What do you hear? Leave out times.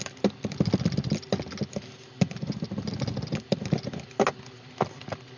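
A handmade leather bag with a fabric lining being handled: soft rustling and small clicks.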